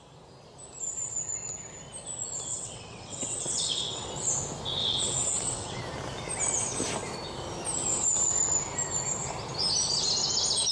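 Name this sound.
birds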